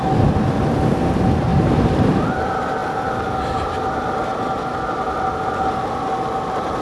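Suzuki V-Strom 650's V-twin engine running as the motorcycle climbs a concrete ramp road, with a steady whine whose higher note rises about two and a half seconds in. A heavy low rumble fills the first two and a half seconds.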